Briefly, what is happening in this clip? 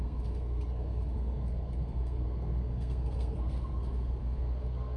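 Bus engine and drivetrain running with a steady deep rumble of road noise, heard from inside the cabin while the bus is under way.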